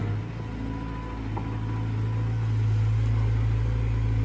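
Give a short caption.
Caterpillar 320 GC excavator's diesel engine running steadily under working load.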